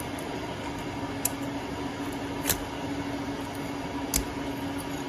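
Three short, sharp snaps as needle-nose pliers break support material off a 3D-printed plastic part, over a steady low hum.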